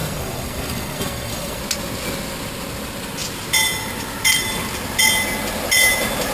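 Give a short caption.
Diesel locomotive rolling past close by at low speed, engine rumbling and wheels clicking over the rail joints as it hauls gondola cars.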